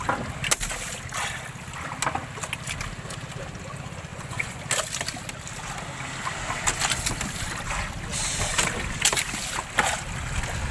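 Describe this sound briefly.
Boat engine running steadily while waves slap and splash against the hull in rough sea, with many short irregular splashes.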